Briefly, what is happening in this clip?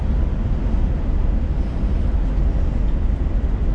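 Steady low engine and road rumble heard inside the cab of a Scania S500 truck driving on a snowy highway.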